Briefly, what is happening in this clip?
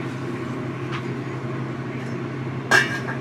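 Pots, pans and utensils clanking and clinking as cooking goes on, in separate knocks.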